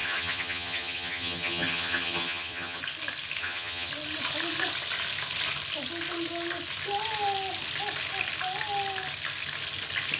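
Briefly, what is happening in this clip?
Breaded chicken pieces sizzling steadily in hot oil in a frying pan.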